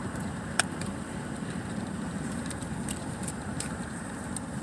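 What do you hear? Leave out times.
Steady low hum inside a parked car with its engine running. Light clicks and rustles come from a paper food wrapper and plastic spoon being handled.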